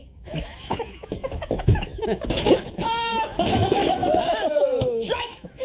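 Men laughing and calling out, with a long falling "ohh" after about three seconds and a few scattered knocks in the first half.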